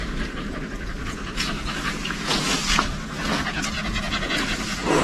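A dog panting faintly, a run of quick, soft breaths.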